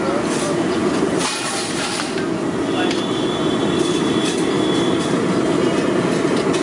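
Potato fritters deep-frying in a large iron kadai of hot oil: a steady, dense sizzle and crackle.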